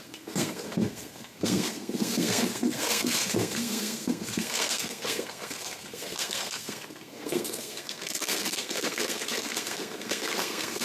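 Thin plastic packaging bags crinkling and rustling as the drill and impact driver are unwrapped by hand, with two sharp knocks about half a second in.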